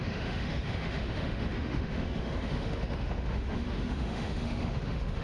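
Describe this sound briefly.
CN mixed freight train's centerbeam flatcars rolling past: steel wheels on rail making a steady, loud noise with a strong low end.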